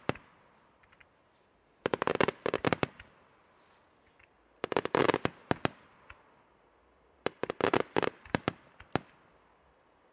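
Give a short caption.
Aerial fireworks bursting in volleys.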